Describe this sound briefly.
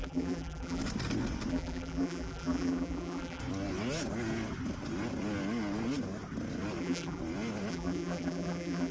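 Onboard sound of an off-road dirt bike engine racing along a woods trail, its revs constantly rising and falling as the throttle is worked, with scattered knocks and rattles from the bike over the rough ground.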